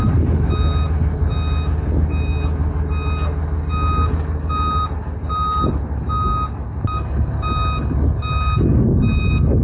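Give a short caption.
Truck-mounted crane lifting and swinging a counterweight load.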